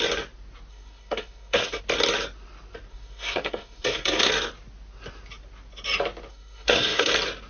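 Stainless steel bowl pawed by a cat, scraping and rattling on a wooden floor in several short bursts a second or two apart.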